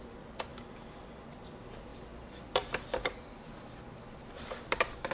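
Drafting tools being handled on a drawing board: a clear plastic triangle and a ruler are picked up, set down and butted together. There is one light click about half a second in, a few sharp taps in the middle, and a quick run of louder clacks near the end.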